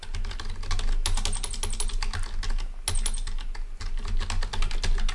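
Typing on a computer keyboard: a fast, continuous run of keystrokes as an email address is entered.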